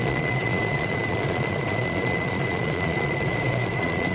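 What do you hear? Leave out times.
Steady drone of a helicopter's engines and rotor heard from on board, with a constant high whine over it.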